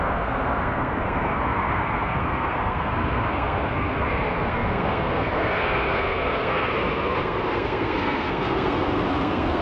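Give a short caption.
Large jet airliner's engines on final approach, a loud steady jet noise with whining tones that sweep down in pitch as it passes.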